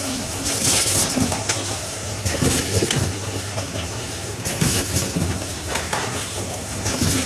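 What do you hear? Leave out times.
A vibratory counting and packing machine running, with a steady electric hum from its vibrating feeders and screws and plastic anchors clinking as they drop through the metal filling funnel.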